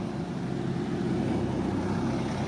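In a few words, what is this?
engine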